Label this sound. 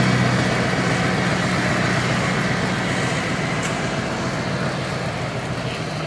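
pickup truck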